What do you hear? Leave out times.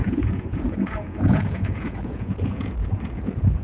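Sixth-generation Hong Kong double-decker tram running on its rails, heard from inside.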